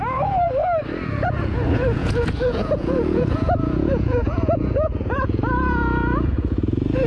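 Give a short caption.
Yamaha dirt bike engine under way, its pitch rising and falling with the throttle and gear changes.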